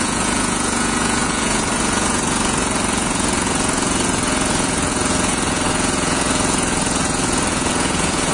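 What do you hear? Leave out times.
Single-cylinder air-cooled Lombardini diesel of a two-wheel 'pat pat' tractor running steadily under load while driving, a loud, rapid chugging heard close beside the engine.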